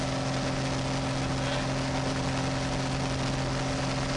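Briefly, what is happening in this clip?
Piper Cherokee Six's six-cylinder Lycoming engine and propeller running steadily at raised power during a ground run-up, one of its first runs after 22 years out of annual.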